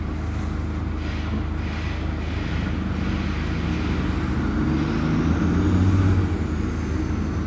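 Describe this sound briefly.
Diesel engine of a lorry towing a fairground ride trailer away.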